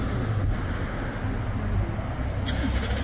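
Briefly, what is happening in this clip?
Road traffic and nearby vehicles running, a steady low rumble.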